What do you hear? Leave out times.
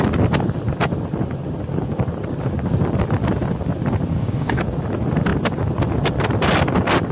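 Speedboat running at speed: wind buffeting the microphone and the rush of water from the wake, over the engine's steady drone.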